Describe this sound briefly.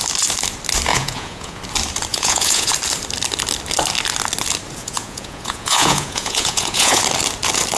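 Foil wrapper of a 2015 Select Soccer trading-card pack being torn open and crinkled as the cards are pulled out.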